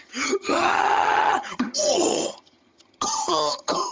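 A person's voice yelling a long 'ahh!', then a shorter cry. After a brief lull, a quavering, wobbling cry comes near the end.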